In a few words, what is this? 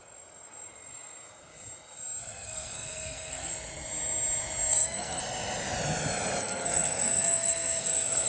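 ducted fan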